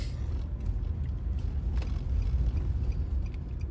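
Steady low rumble of road and engine noise inside a moving car, with a short rustle at the very start and a faint click about two seconds in.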